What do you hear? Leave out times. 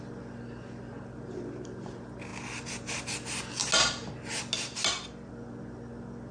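Kitchen knife shaving the rind off a pumpkin.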